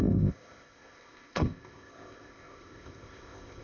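A car's body being handled: a low, muffled thump right at the start, then a single sharp clunk about one and a half seconds in, typical of a door or bonnet catch.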